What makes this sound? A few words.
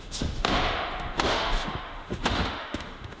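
towel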